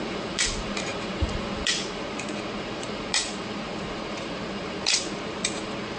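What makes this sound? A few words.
screwdriver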